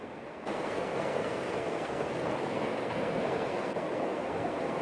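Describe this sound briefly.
Steady rushing noise of a mountain river flowing over stones, mixed with wind.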